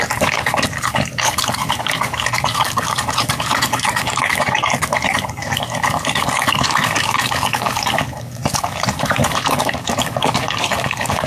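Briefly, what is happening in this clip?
A dog eating soft food of rice, chicken and vegetables from a bowl.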